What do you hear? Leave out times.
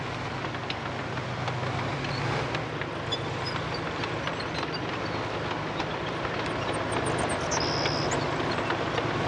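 Tank running steadily with a low engine hum.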